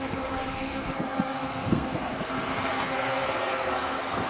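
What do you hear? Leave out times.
Electric motors and propellers of a large radio-control scale Staaken R-series WWI bomber, a steady propeller hum.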